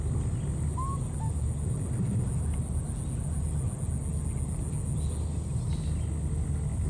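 Outdoor ambience: a steady low rumble with a faint, steady high-pitched tone over it, and one short rising chirp about half a second in.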